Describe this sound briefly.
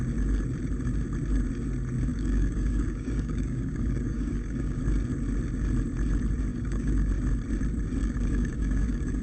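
Steady low rumble of a mountain bike ride on a snow-covered dirt track: wind buffeting the bike-mounted camera's microphone over tyre and frame noise.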